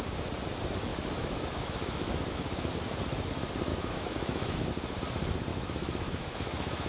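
Wind noise on the microphone over the steady running noise of a moving vehicle.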